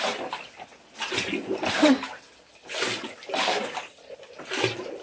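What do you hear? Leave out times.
Floodwater being bailed off a tiled floor with a plastic dustpan and poured into a metal bucket.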